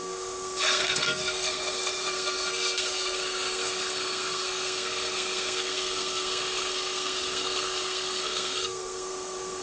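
Metal spinning lathe running with a steady hum while an aluminium pot blank turns on its mandrel. About a second in, the tool meets the spinning aluminium with a few clicks, then a loud scraping hiss full of high ringing tones. The hiss holds for about eight seconds and cuts off abruptly near the end, leaving the hum.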